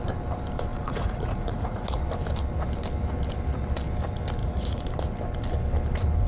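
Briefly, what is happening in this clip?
Close-miked eating: a person chewing and biting through mouthfuls of rice and curry eaten by hand, with many short sharp clicks as she chews.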